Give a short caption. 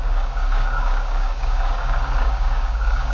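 Sportfishing boat's engines running steadily underway: a constant low drone with a mid-pitched hum over it, unchanging throughout.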